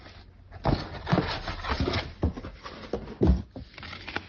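Hands opening a cardboard presentation box and lifting out its insert: irregular soft taps, scrapes and rustles of cardboard, the loudest knock about three and a half seconds in.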